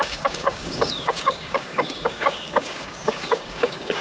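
Rooster giving a rapid string of short clucking food calls, about four a second: tidbitting, calling the piglets over to a worm he has found.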